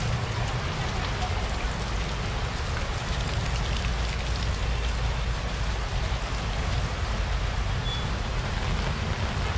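Heavy typhoon rain pouring steadily onto a flooded street and stall coverings, an even, unbroken downpour with a deep rumble beneath it.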